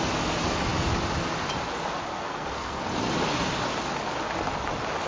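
Wind rushing over the microphone, mixed with a 2022 Suzuki Jimny's four-cylinder petrol engine running at low revs as it crawls over rocks.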